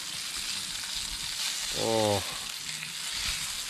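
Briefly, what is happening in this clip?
Flour-dusted coral trout fillets and fish skins sizzling steadily as they shallow-fry in hot vegetable oil in a pan.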